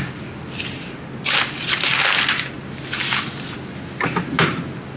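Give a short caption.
Paper rustling in short bursts as sheets and newspapers are handled and shifted on a desk.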